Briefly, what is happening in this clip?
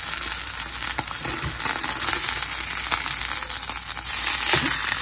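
Pork chop searing in olive oil in a cast-iron skillet: a steady sizzle with fine crackling throughout.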